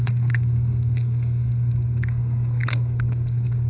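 A cat crunching dry kibble: irregular sharp crunches, with a louder one near the start and a longer crackling crunch about three seconds in, over a steady low hum.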